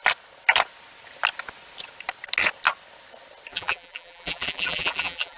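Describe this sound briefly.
Old wooden boards being handled on a workbench: intermittent knocks, clatter and scraping of wood pieces, in scattered short bursts.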